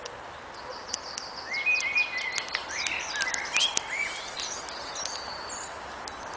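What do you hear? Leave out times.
Wild songbirds singing.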